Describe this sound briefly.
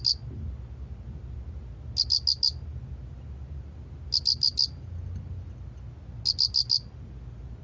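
알락귀뚜라미 cricket (Loxoblemmus arietulus) calling at 24 °C.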